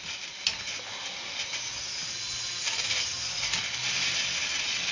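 K'nex ball machine's crankshaft-driven hand lift running: a steady whir of plastic gears and linkages over a faint motor hum, with scattered sharp clicks and rattles of the plastic parts, the loudest about two-thirds of a second in.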